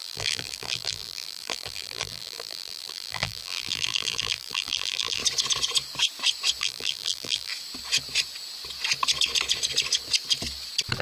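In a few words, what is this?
hand plane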